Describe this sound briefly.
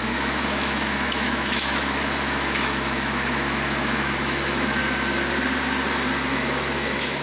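TYM T474 tractor's diesel engine running at steady revs, with a few brief sharp clicks or snaps over it.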